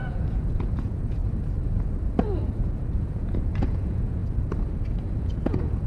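A tennis rally on a hard court: sharp racket-on-ball strikes and ball bounces, beginning with the serve. Three of the shots, at the serve, about two seconds in and near the end, come with a player's short falling grunt. A steady low outdoor background noise runs under it all.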